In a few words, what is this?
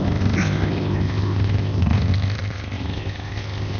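race car engine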